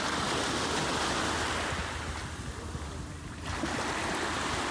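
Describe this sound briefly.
Black Sea surf washing onto the shore, swelling and fading with each wave.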